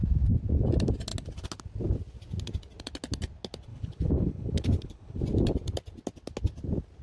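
Putting up a poled fabric windbreak: several short bursts of rapid rattling clicks, each with dull thumps underneath, as its metal poles and screen are handled.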